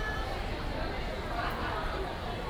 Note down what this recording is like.
Agricultural products market, Traffic sound